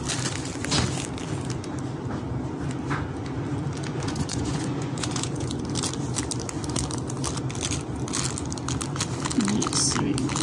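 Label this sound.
plastic packaging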